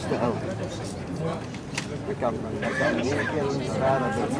Place de l'Albertine, Bruxelles, Belgique - Ambience before ceremony for the homeless who died on the streets.
A tree was planted 12 years ago to honor the homeless who died on the streets.
Guitar player, conversations.
Un arbre a été planté il y a 12 ans pour rendre hommage aux morts de la rue.
Chaque année la liste de tous ceux qui sont morts dans la rue est lue ici.
Tech Note : Olympus LS5 internal microphones.
Région de Bruxelles-Capitale - Brussels Hoofdstedelijk Gewest, België / Belgique / Belgien, 25 May 2022, ~14:00